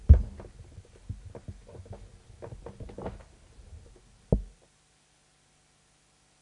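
Handling noise picked up close on a lectern microphone: irregular knocks, bumps and rustles, with loud dull thumps at the start and one more just before the sound cuts off suddenly about four and a half seconds in, leaving only a faint steady hum.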